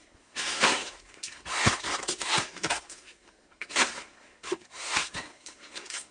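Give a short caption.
Broom sweeping rubbish across a hard kitchen floor: repeated scraping strokes of the bristles, some long and some short and sharp, with crinkling plastic wrappers and rattling bits of debris pushed along.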